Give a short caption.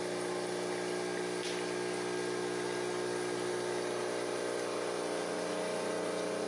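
Espresso machine's pump buzzing steadily as it runs water through the boiler, flushing out the citric acid descaling solution and drawing fresh solution in.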